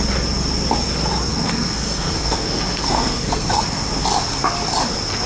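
Evening insects, crickets, chirping in a steady high-pitched trill throughout. About three seconds in, a Shinto priest's footsteps on the stone path begin, short hollow clops about two a second.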